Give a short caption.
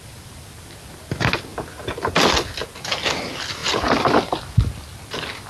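Hand pruning shears snipping quince branches.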